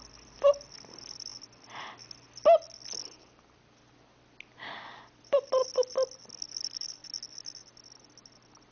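A baby's short high squeaks and breathy puffs, the loudest near the start and a quick run of four squeaks about five and a half seconds in, with the small rattle inside a soft plush toy ball shaking at times as the toy is handled.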